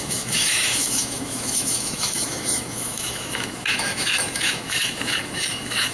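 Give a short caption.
Plastic parts of a ceiling light being fitted by hand: a white plastic standoff is twisted into a frosted acrylic frame.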